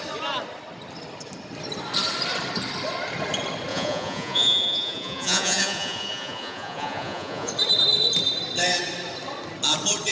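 Basketball bouncing on a hardwood court during play, a few sharp thuds, with short high sneaker squeaks and voices echoing in a large hall.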